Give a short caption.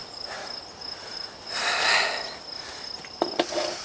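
Crickets chirping.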